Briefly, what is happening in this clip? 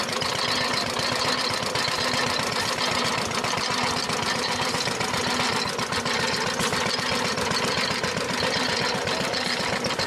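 Vintage Briggs & Stratton single-cylinder engine running steadily, belt-driving an antique multi-cylinder water pump, with a fast, even knocking rhythm.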